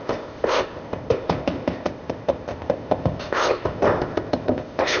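Chef's knife rough-chopping garlic on a plastic cutting board: a steady run of sharp blade taps on the board, several a second, broken by a few longer scraping strokes.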